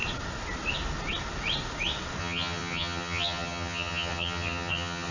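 A bird singing, faint: a run of quick rising chirps, about two a second, then a faster string of short even notes near the end.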